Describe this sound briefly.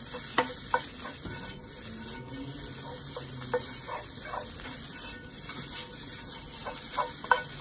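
Garlic rice frying in a non-stick pan, sizzling steadily while a wooden spatula stirs it and scrapes and taps against the pan.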